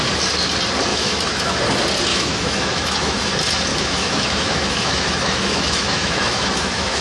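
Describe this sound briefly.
Motor-driven oilseed-processing machine running steadily with a loud, continuous rattling clatter as material is fed into its hopper.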